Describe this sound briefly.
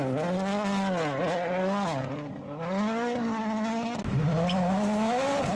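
World Rally Cars' turbocharged four-cylinder engines revving hard, one car after another, the pitch climbing through each gear and dropping back at the shifts and lifts.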